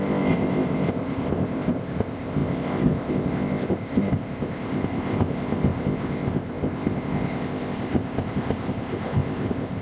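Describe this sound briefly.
Motorboat engine running steadily at towing speed, with wind noise on the microphone.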